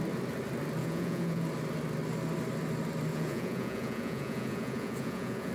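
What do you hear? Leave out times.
Garbage truck engine running steadily.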